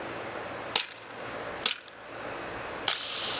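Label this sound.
airsoft pistol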